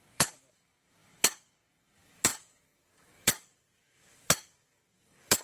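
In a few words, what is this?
sledgehammer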